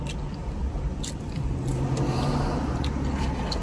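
A person chewing a mouthful of burger close to the microphone, with a few short, sharp wet mouth clicks scattered through, over a steady low background rumble.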